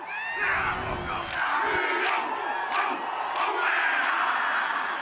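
Rugby team performing a haka: many men chanting and shouting in unison, with several sharp slaps, over a large stadium crowd.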